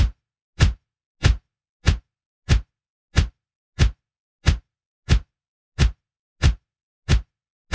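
A run of punch whacks, one about every two-thirds of a second, twelve in a row, evenly paced with dead silence between them: birthday punches landing on the arm, one for each year of an 18th birthday.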